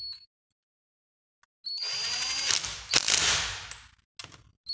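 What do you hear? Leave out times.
Cordless power driver running a bolt of the cam-chain tensioner into a motorcycle engine's cylinder, in three short runs. The first run is a steady high whine.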